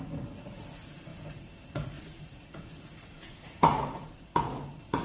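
A slotted spatula scraping and knocking against a non-stick frying pan while an egg and carrot omelette sizzles gently in oil. One sharp knock comes about two seconds in, then three more near the end, the first of those the loudest.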